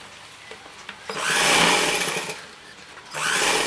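Sewing machine stitching in short runs: it runs for about a second, stops, and starts again near the end, sewing a straight seam down the fabric.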